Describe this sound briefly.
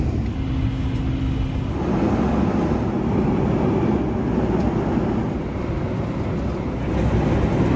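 Jet airliner cabin noise from inside a Boeing 737 MAX 9.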